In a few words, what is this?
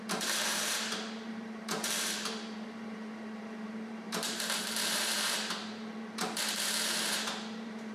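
welder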